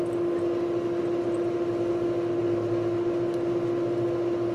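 Steady machine hum with one strong held tone, like a running fan or air-conditioning unit.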